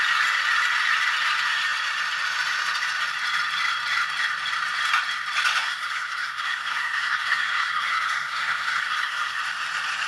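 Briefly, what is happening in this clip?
A DCC sound decoder plays a GE Dash 8-40C diesel locomotive idling, tinny through a tiny 9 × 16 mm speaker.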